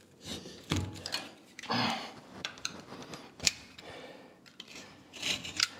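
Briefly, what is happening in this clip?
Utility knife blade scoring and cutting through Fermacell fibre-gypsum board, a series of short scraping strokes at an uneven pace.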